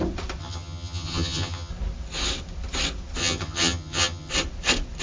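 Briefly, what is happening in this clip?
Chrome sleeve of a shower faucet being twisted off the threaded valve stem by hand: a scraping rasp of metal on metal threads. It starts irregular.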